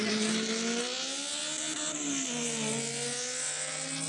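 Two drag-race hatchback engines revving on the start line, held at high revs with the pitch wandering up and down just before launch.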